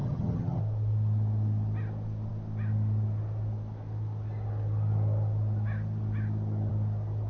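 Steady low hum, with a bird calling a few times in short calls about a second apart, twice in a pair.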